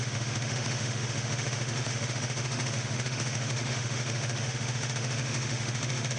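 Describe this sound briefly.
Yuneec Typhoon Q500 4K quadcopter's electric motors and propellers humming steadily in flight: a constant low hum over an even hiss, without change.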